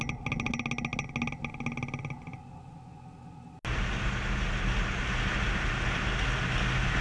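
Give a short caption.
A 2004 Dodge Ram 1500's 5.7 L Hemi V8 with straight-piped true dual exhaust through Dynomax Race Bullet mufflers, heard as the truck drives along, mixed with wind and road noise.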